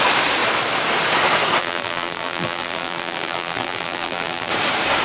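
Waterfall rushing: a steady, even hiss of falling water.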